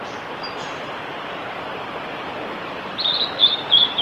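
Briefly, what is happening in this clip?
Male blue-and-white flycatcher singing.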